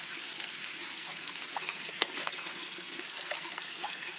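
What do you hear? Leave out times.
Pond water trickling steadily, with scattered small splashes from koi crowding and thrashing at the surface.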